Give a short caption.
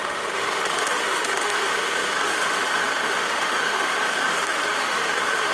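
Film projector running.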